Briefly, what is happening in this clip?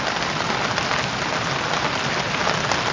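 Steady rain falling: an even hiss of rain with many small drop ticks mixed in, holding at the same level throughout.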